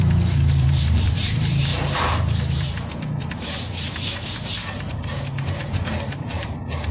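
A scratchy rubbing noise made of many quick, irregular scrapes, over a low hum that is strongest in the first few seconds.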